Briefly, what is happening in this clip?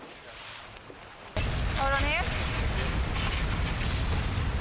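Wind and rushing water around TP52 racing yachts sailing upwind.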